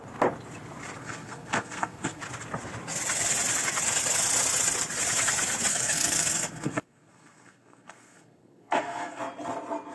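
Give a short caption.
Steel tin-snip halves being handled and laid down on a table.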